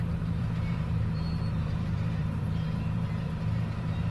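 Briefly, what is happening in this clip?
Komatsu D155 crawler bulldozer's diesel engine running steadily under load as the dozer pushes limestone rubble.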